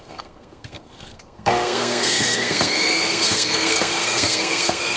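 A DeWalt chop saw starts abruptly about one and a half seconds in and runs with a steady motor whine that climbs slightly in pitch and then levels, its blade cutting through a whole silver salmon.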